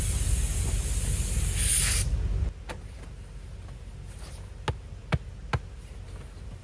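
A loud steady hiss with a low rumble under it, cutting off sharply about two seconds in. Then a few sharp clicks and knocks as the driver's door of a Lexus GX470 is opened and someone climbs in.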